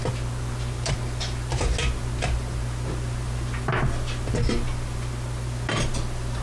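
Dental lab pressure pot's stainless-steel lid being unlatched and lifted off by hand: scattered metal clicks and clanks, the loudest about four and six seconds in, over a steady low hum.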